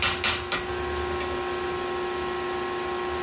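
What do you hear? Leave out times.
MIG welder crackling as it lays weld on the edges of a stacked stainless and high-carbon steel billet.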